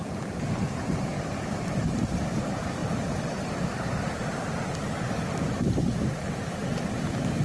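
Floodwater from an overflowing creek rushing past in a steady roar, mixed with gusts of wind buffeting the microphone.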